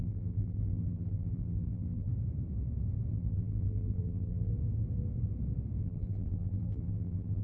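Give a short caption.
Airbus A330-300 cabin noise in flight: the engines and the airflow over the fuselage make a steady low rumble, heard from a window seat over the wing.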